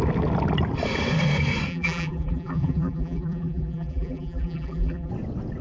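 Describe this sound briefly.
A scuba diver breathing underwater through a regulator.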